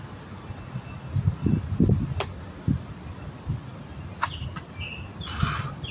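Birds chirping in short high calls, with a few low thumps around two seconds in and a brief gravel crunch about five and a half seconds in as hands are planted on gravel for a burpee.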